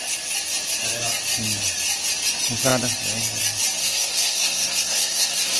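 Small motor-driven drum coffee roaster turning over a butane camping-stove burner: a steady hiss with a fast, regular mechanical rattle from the rotating drum and its drive.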